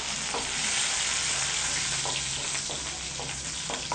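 Green chillies, curry leaves and mustard seeds sizzling in hot oil in a nonstick kadai, with a few faint crackles. The sizzle eases a little toward the end, when a wooden spatula stirs the pan.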